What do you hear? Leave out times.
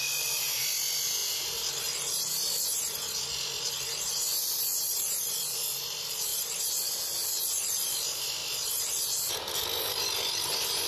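Bench grinder's abrasive wheel grinding the file-steel blade of a knife: a harsh, steady, high hiss of steel on the wheel.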